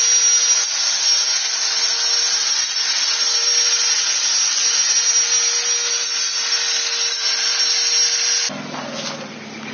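Angle grinder fitted with a toothed circular saw blade on a long bamboo pole, running at a steady high whine and cutting through a tree branch with a rasping sound. The sound cuts off abruptly near the end.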